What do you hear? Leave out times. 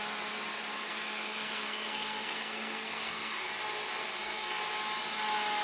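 Oster blender fitted with a food-processor bowl, running at a steady speed as it purées grated potato, pomegranate seeds and lemon juice with a little water into a paste.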